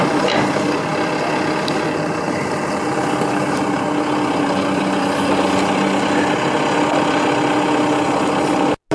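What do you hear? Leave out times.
Backhoe loader's diesel engine running steadily as it digs.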